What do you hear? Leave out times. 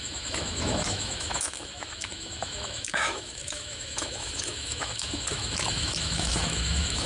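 Close-miked eating by hand: fingers squishing and picking through a curried whole fish and rice, with wet chewing and frequent irregular lip smacks and clicks.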